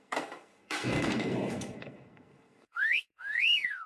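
A sharp knock, then a loud crash that fades away over about a second and a half. Near the end comes a two-part wolf whistle: a rising note, then a louder one that rises and falls.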